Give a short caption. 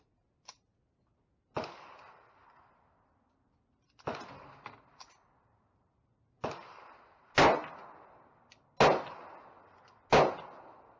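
Bernardelli vest pistol in .25 Auto firing about eleven shots at uneven intervals, each shot trailing off in a brief echo.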